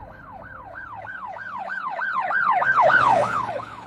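Fast yelping siren, a rapid rise-and-fall wail repeated about three and a half times a second, growing louder and then falling away near the end.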